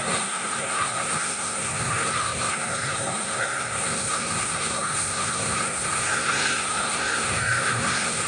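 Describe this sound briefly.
Angle grinder with a flap disc grinding rust off the edges of steel angle iron down to bright metal for welding: a steady high whine over the scrape of the disc.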